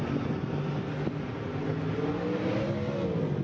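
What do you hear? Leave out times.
Car engine running and being revved.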